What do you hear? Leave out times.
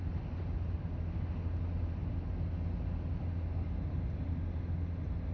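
Steady low rumble of a car driving along a road: tyre and engine noise heard from inside the cabin, with no change in pace.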